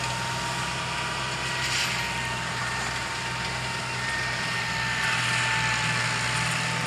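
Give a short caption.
Landini Powerfarm 90 tractor running steadily while it drives a Dalla Fiora mower-conditioner through ryegrass: a steady machinery drone with held whining tones.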